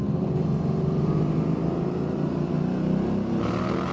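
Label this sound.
motorcycle engine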